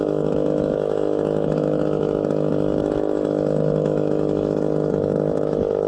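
A small engine on the fishing boat running steadily at a constant speed, with an even, unchanging hum.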